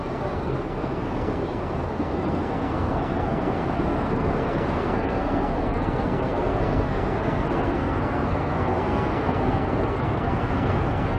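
A boat under way on the river: a steady, even rumble of its motor and passing water.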